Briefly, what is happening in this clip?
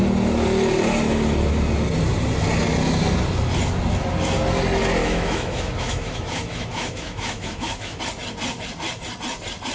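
Small hand saw cutting through a wisteria bonsai trunk: repeated back-and-forth rasping strokes of the teeth in the wood.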